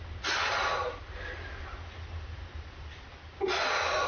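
A man breathing hard while straining in an isometric towel pull: two strong, hissing exhales about three seconds apart, the second near the end.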